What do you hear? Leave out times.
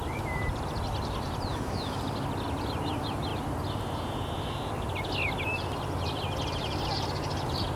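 Outdoor ambience of small birds chirping, many quick short calls over a faint low background hiss.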